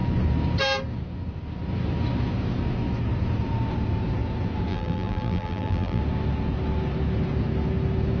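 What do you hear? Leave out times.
Coach engine running steadily on the highway, heard from inside the driver's cab.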